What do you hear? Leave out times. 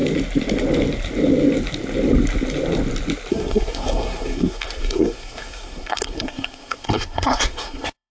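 Underwater camera housing picking up muffled water movement.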